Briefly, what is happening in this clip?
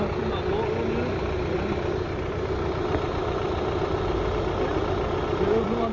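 A vehicle engine idling with a steady hum, with indistinct voices over it.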